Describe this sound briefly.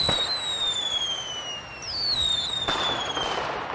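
Fireworks going off: a series of whistling rockets, each a long falling whistle, with crackling and dull bangs between them.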